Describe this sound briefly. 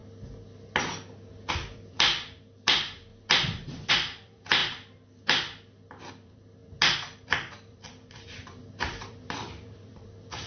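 Kitchen knife cutting raw mango into cubes on a wooden cutting board.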